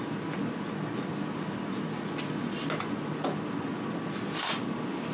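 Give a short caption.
Light metal clicks from a crank puller and wrench being worked on a bicycle's square-taper crank arm.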